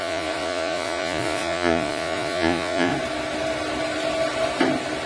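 MakerBot Replicator 2 extruder stepper motor running steadily as it drives PLA filament during loading, a steady whine with a few short knocks from the extruder. The drive gear is still gripping the filament hard enough that pinching fingers cannot stop it.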